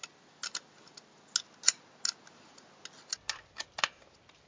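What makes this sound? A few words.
well cap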